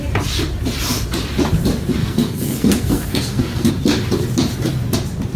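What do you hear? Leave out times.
Irregular footsteps, knocks and handling noises of people moving about.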